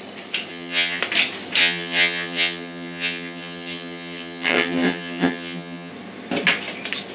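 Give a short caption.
Screwdriver turning screws into a PC case's fan mounts.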